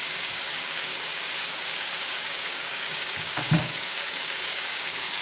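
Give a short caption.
Chicken curry sizzling steadily as it fries in a pan over a turned-up gas flame, stirred with a spatula. A few light knocks of the spatula against the pan come through.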